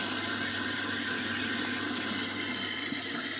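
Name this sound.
garbage disposal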